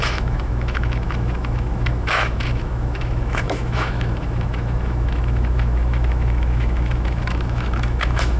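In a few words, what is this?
scissors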